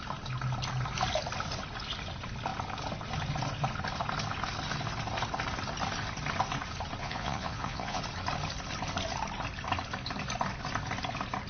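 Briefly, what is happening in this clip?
Aqua regia solution being poured slowly into a cement-bag paper filter and trickling through, a steady liquid pouring and trickling.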